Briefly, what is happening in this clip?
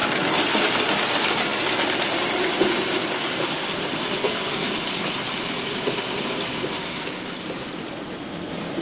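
Märklin HO scale model freight train of open coal wagons rolling past on the track, its metal wheels clicking over the rail joints.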